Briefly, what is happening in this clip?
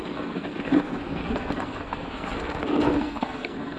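Mountain bike riding over rough, rocky dirt trail: tyres crunching and the bike rattling, with many small knocks and clicks over bumps.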